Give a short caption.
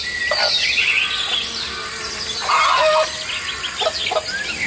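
Rural morning ambience: a steady high insect drone with birds chirping and calling throughout.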